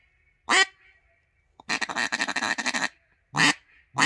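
3D-printed PLA single-reed duck call with a mylar reed, blown as mallard hen quacks: two single quacks, a fast chuckle of short notes lasting about a second, then two more quacks. A deep call, kind of like an old hen.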